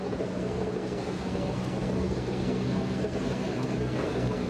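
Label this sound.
rack railway train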